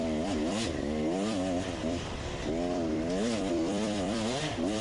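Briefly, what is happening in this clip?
Off-road enduro motorcycle engine being ridden hard, its pitch rising and falling again and again with quick bursts of throttle and gear changes, over a steady hiss of wind and riding noise.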